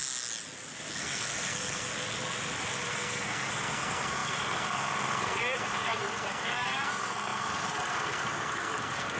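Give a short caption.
Honda GP160 single-cylinder four-stroke engine running steadily, driving a concrete vibrator's flexible shaft and poker.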